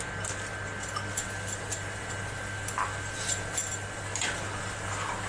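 A few faint, scattered metallic clinks from a steel spoon against a steel pot of water with corn kernels, over a steady low hum.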